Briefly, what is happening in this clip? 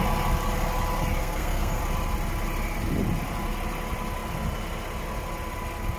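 DAF XF 480 truck's 12.9-litre PACCAR MX-13 inline-six diesel idling steadily.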